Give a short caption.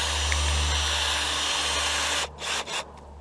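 Cordless drill running as it bores out the screw holes in a plastic LED marker light housing.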